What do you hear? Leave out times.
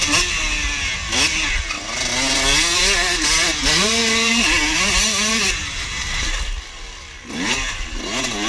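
KTM motocross bike's engine running hard around a dirt track, the throttle opened and shut over and over so that its pitch keeps rising and falling.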